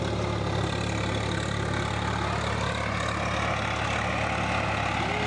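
Swaraj 855 FE tractor's three-cylinder diesel engine running steadily under load as it pulls a PTO-driven rotary tiller through the soil.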